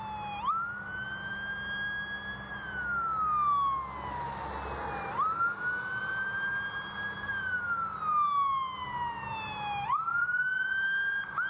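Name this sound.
siren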